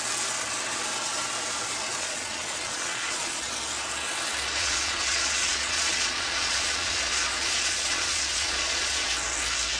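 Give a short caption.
Brazing torch flame hissing steadily as it heats a copper refrigerant liquid line to braze a screw hole closed.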